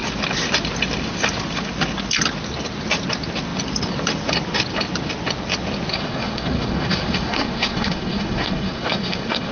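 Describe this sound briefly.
Chewing and mouth sounds from eating a ham, egg and cheese flatbread sandwich, with the paper sandwich wrapper rustling and crinkling as it is handled.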